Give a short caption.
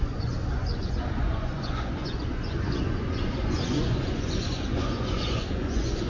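Small birds chirping on and off in short high notes, over a steady low rumble.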